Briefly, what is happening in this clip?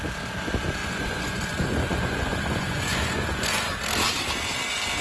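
Gas-powered ice auger's small engine running at high revs as it drills a hole through lake ice.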